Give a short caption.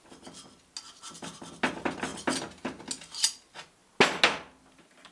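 Ratchet wrench clicking as it turns the bolts of a Land Rover front axle swivel housing, in several runs of quick clicks with short pauses between.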